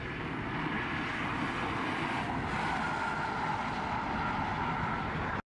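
Expressway traffic noise: a car going past at speed, its tyre and engine noise swelling as it approaches and then holding. The sound cuts off suddenly near the end.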